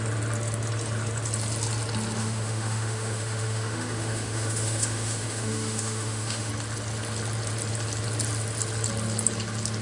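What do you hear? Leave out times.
Potato bites deep-frying in hot oil in an aluminium kadhai: a steady bubbling sizzle with fine crackles throughout, over a low steady hum.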